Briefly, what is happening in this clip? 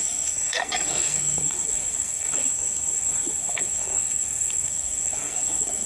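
A steady high-pitched drone of insects, with a few sharp knocks and clicks as limes are handled, cut with a knife and squeezed over a wooden mortar.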